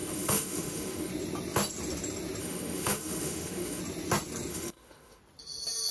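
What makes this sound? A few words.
power hammer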